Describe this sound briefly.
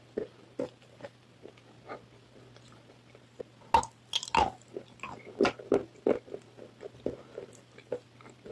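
Biting and chewing of a dry, crumbly chalk-like block.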